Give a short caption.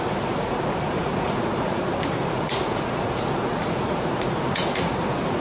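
Screwdriver and small screws clicking against the SSD's aluminium mounting bracket while the drive is screwed in.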